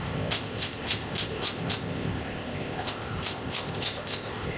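Barber's scissors snipping through wet hair: two quick runs of about six crisp snips each, roughly four a second.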